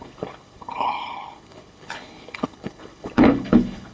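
A man drinking from a glass mug, with a gulp about a second in. Two loud thumps about half a second apart follow near the end.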